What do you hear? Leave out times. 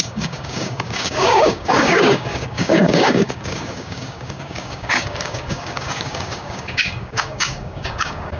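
Plastic cosmetic cases and containers being handled, giving many sharp, irregular clicks and taps.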